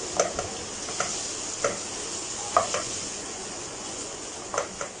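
Chopped onions and ginger-garlic paste frying in butter and oil in a nonstick wok, with a faint steady sizzle. A silicone spatula stirs and scrapes the pan in short, uneven strokes about every second.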